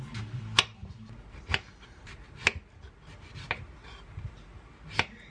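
Kitchen knife slicing a peeled white peach on a wooden cutting board, the blade knocking on the board five times, about once a second.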